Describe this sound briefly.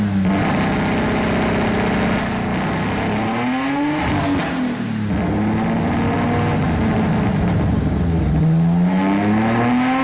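BMW E30's engine and exhaust, the car standing still, blipped repeatedly.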